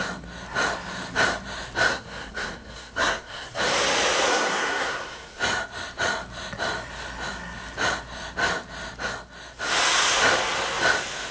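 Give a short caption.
A man exhaling hard into a large clear plastic bag to inflate it.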